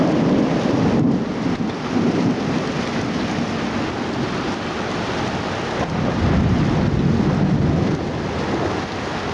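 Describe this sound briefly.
Heavy thunderstorm rain pouring down steadily, with deep rolls of thunder.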